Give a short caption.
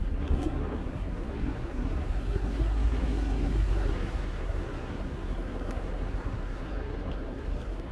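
Low, irregular rumble of wind buffeting the microphone during a snowstorm, over a steady city street noise.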